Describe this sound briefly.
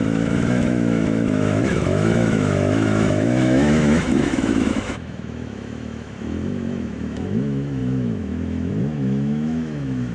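Enduro motorcycle engine running hard while the bike fords a river, its revs wavering up and down.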